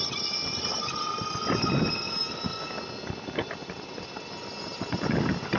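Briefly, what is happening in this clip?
Motorcycle moving through slow freeway traffic, filtering between lanes.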